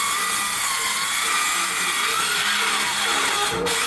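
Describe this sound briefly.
Maktec handheld circular saw cutting lengthwise along a wooden plank. Its high motor whine wavers up and down in pitch as the blade goes through the wood.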